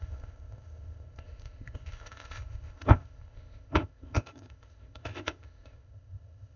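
Wood fire burning in a fireplace firebox, then the cast-iron firebox door is shut with a loud metallic clank about two and a half seconds in, followed by a few lighter metal clicks as its latch is worked.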